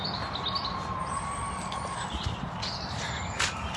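Steady outdoor background noise with one long, faint, high scream from people far off, starting about a second in.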